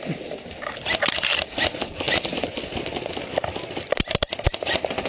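A player on the move in airsoft gear: rustling and rattling of kit and steps on leaf litter, broken by sharp clicks and knocks, with a tight cluster of louder sharp cracks about four seconds in.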